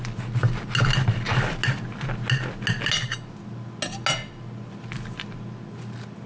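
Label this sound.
knife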